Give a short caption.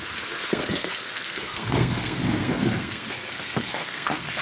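Hail falling with heavy rain: a dense steady hiss of pelting rain, with frequent sharp cracks of individual hailstones striking.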